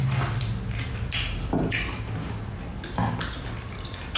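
Close-up chewing of juicy pineapple: irregular wet clicks and crisp smacks, a few a second, with the loudest about one and a half seconds in.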